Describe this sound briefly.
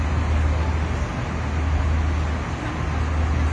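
Airliner cabin noise in flight: a steady rush of engines and airflow over a strong low hum that swells and eases slowly.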